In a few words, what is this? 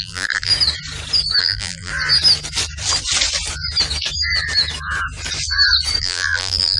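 birds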